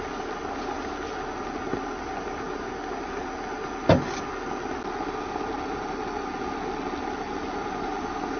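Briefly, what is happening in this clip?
Steady mechanical hum with a few sharp clinks.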